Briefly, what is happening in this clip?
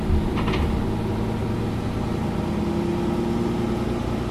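Mercedes-Benz Citaro Facelift LE city bus's diesel engine idling steadily, heard from behind the bus, with a few short sharp clicks now and then.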